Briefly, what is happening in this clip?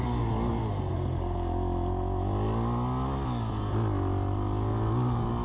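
Dirt bike engine running under load as it is ridden, its pitch rising and falling again and again as the throttle is opened and closed.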